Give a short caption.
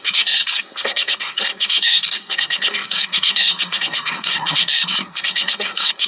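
Zebra finches calling.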